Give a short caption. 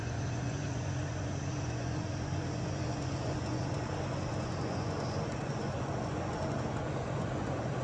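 Road vehicle driving along a dirt forest road: steady engine hum mixed with tyre and road noise.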